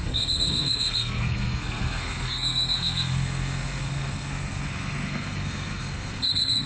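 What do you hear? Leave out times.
Voices of people talking beside a road over the steady rumble of traffic and idling vehicles, with four short high-pitched chirps scattered through.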